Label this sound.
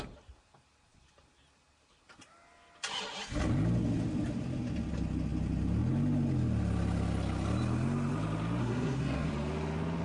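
car engine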